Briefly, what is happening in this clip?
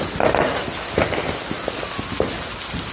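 Steady rain falling, with quiet, indistinct spoken words layered over it in short irregular bursts.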